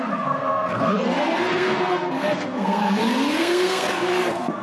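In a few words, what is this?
car engine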